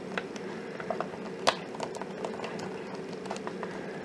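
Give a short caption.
Irregular light clicks and taps of a plastic Bandai S.H. Figuarts Bruce Lee action figure being handled and posed on a wooden tabletop, its jointed limbs and parts knocking, with a few sharper clicks scattered through. A faint steady hum lies underneath.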